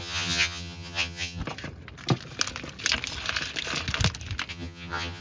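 Irregular rustling and crinkling with scattered light knocks and clicks.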